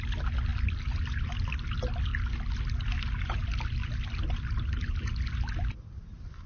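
Water trickling and splashing against a kayak hull: a dense crackle of small drops over a low rumble and a faint steady hum. It cuts off abruptly near the end, leaving quieter lapping.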